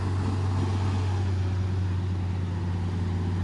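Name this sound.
truck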